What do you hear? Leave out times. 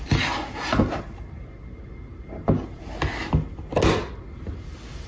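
Hinged plastic lid of a detergent container being handled: a few light knocks and rubbing as it is opened.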